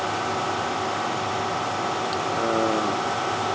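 Shop air compressor running steadily.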